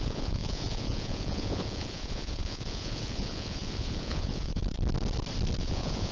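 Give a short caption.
Heavy rain pouring during a thunderstorm, with thunder rumbling steadily underneath.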